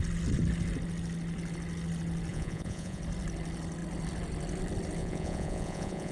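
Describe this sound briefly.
Steady low mechanical hum, like a motor running, with a few faint clicks and knocks.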